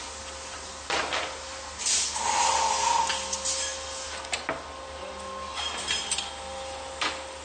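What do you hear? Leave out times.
Pneumatic semi-automatic screen printing machine with a vertical sliding table cycling: a handful of sharp clacks from its air cylinders and sliding table.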